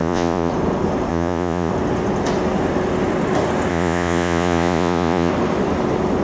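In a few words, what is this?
traffic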